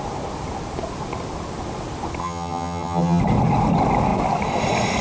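A scuba diver breathing underwater: a low, bubbly rumble of exhaled air from the regulator about three seconds in, then a thin high whistle near the end, over faint underwater hiss.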